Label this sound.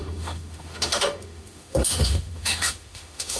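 chain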